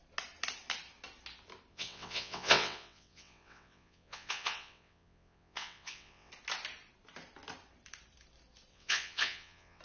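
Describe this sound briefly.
Plastic toy food pieces being handled and cut apart with a plastic toy knife on a plastic cutting board: irregular bursts of rapid clicks and clacks, with a few longer scratchy rasps.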